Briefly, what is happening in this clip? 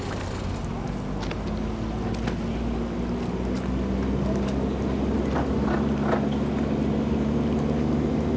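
Twin outboard motors running at low speed.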